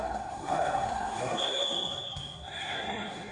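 Gloved punches landing on heavy punching bags, with voices in the room. A short high beep sounds about halfway through.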